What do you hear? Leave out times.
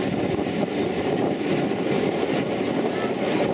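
Narrow-gauge diesel locomotive running steadily under way, heard from an open carriage just behind it, with the rumble of the train rolling along the track.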